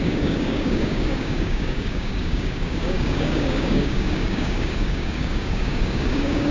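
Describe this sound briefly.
Wind rushing over the action camera's microphone in flight under a tandem paraglider: a steady, low rumbling rush of airflow.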